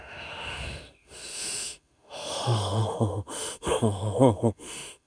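A man breathing hard and gasping, then, from about two and a half seconds in, short wordless voice sounds under his breath.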